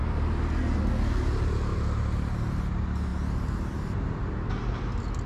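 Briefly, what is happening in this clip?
Steady city traffic rumble with a spray paint can hissing over it in bursts, stopping and starting several times as a throwup is painted.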